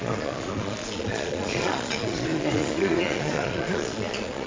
The View is a relatively new building on Teignmouth sea front. The accousics are quite soft as there are sofas and easy chairs in the cafe. Recorded on a Zoom H5.
Teignmouth, UK, 8 September 2017